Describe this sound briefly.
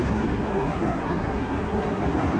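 Freight train of tank cars rolling past: a steady low rumble of wheels on rail.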